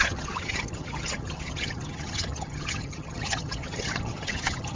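Seawater splashing and trickling over a black sea bream held in the shallows, irregular splashes as water is moved through its gills to revive it.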